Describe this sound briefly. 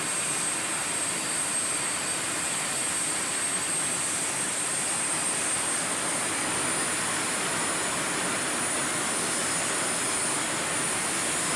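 Jet-powered funny cars' turbine engines running at the starting line.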